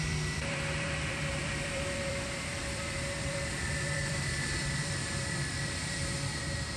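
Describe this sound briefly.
Pratt & Whitney PW1127G geared turbofans of a taxiing Airbus A320 running at low power: a steady jet rush with several held whining tones over it.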